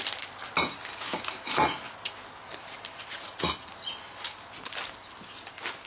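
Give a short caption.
Pavers knocking and clinking against one another as they are handled and set down on a stack: a series of sharp knocks.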